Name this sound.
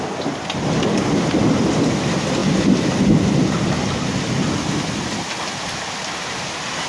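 rain and hail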